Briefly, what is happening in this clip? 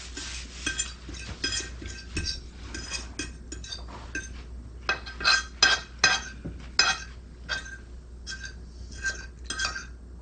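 Cutlery clinking and scraping against plates during a meal, in quick irregular taps.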